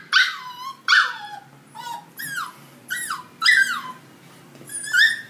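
A mixed-breed puppy whining in a string of short, high cries, each falling in pitch, about ten in all with brief gaps between them.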